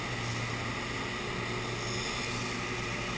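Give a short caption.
Steady rush of air in a paint spray booth, from the booth's ventilation and the spray gun laying paint on the car body, with a low hum underneath that wavers on and off.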